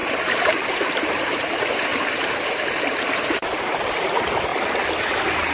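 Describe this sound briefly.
Creek water rushing steadily through an aluminium gold-prospecting sluice box over gravel, with a few faint clicks.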